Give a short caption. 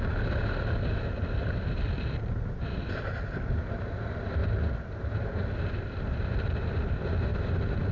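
Steady wind rumbling on the microphone over a choppy sea washing against a concrete breakwater.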